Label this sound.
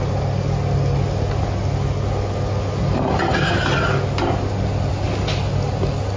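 spoon and dishes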